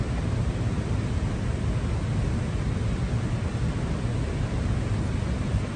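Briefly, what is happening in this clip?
Steady rushing noise, heaviest in the low rumble and unchanging throughout, with no distinct motor whine or knocks standing out above it.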